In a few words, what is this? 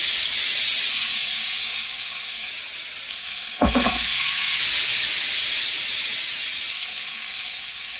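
hiss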